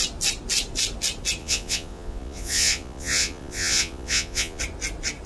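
Safety razor blade scraping through lathered stubble on the neck: faint, quick scratchy strokes, about three or four a second, with a short pause around the middle.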